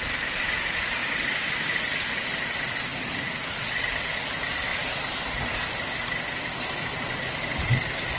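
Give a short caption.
5-inch gauge GWR 61XX live steam locomotive running on a ground-level track: a steady steam hiss with a thin high tone, and a low rumble that swells several times as the engine and its riding car pass close.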